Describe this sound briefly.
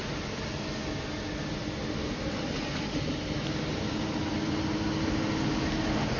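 Semi-automatic band saw cutter for maxi paper rolls running with a steady hum.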